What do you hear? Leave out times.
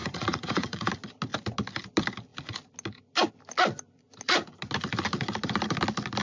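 Stick blender running in a bowl of raw olive-oil-and-lye soap batter, with a rapid clattering rattle and several sharp knocks of the blender head against the bowl.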